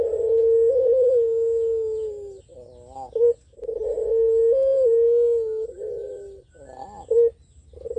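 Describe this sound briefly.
Caged Barbary dove (ringneck dove, the Indonesian 'puter pelung') cooing over and over.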